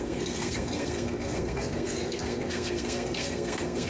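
Uncooked quinoa grains pattering from a small bowl into a pot of broth in faint, irregular little ticks, over a low steady hum.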